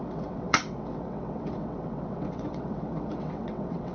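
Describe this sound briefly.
Clear plastic parts of a model V8 engine kit clicking and snapping as the cylinder-head pieces are handled and pressed together: scattered light ticks with a few sharper clicks.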